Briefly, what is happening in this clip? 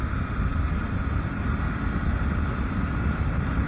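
Triumph Tiger three-cylinder motorcycle engine running under way on a gravel road.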